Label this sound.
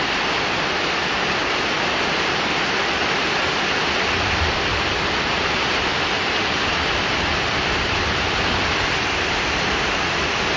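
rain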